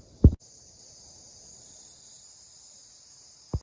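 Steady high-pitched chirring of an insect chorus. A short sharp thump comes about half a second in, and a brief click comes near the end.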